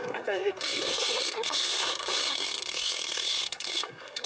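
Fishing reel's drag buzzing as line is pulled off it, starting about a second in and cutting off sharply about three seconds later: a hooked tuna taking line.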